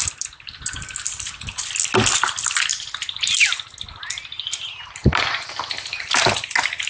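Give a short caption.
Water dripping and splashing off a wet cast net as it is gathered up and handled in shallow water, in irregular sharp drips and splashes.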